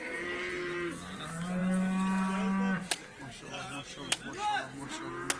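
Cattle mooing: one long, loud moo that stops abruptly about halfway through, then a second moo near the end. A few sharp knocks come in between.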